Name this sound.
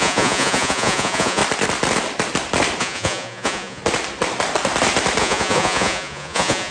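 firecracker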